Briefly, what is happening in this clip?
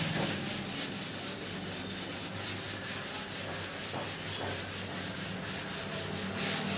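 Cloth duster wiping chalk off a chalkboard, with repeated rough back-and-forth rubbing strokes.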